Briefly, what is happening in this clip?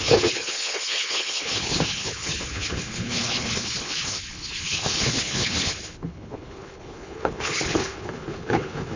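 Close handling noise as a car tail lamp is worked into place.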